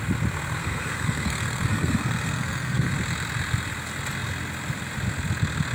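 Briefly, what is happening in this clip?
Tractor diesel engine running steadily while it pulls a mini round baler through loose straw.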